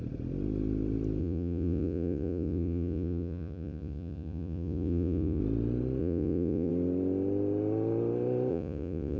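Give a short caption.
Sport motorcycle engine pulling away and accelerating through the gears.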